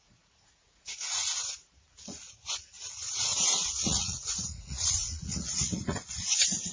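Plastic bag rustling and crinkling as hands rummage in it: a brief rustle after a near-silent start, then continuous irregular crinkling with soft bumps from about two and a half seconds in.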